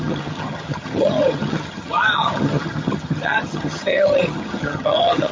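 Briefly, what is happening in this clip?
Steady wind on the microphone and lake water rushing along the hull of a small sailboat under sail, with short snatches of voices now and then.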